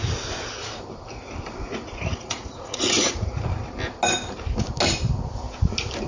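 Close-up chewing of a mouthful of budae jjigae (Korean army stew), with a short hiss and a couple of sharp wet clicks in the second half.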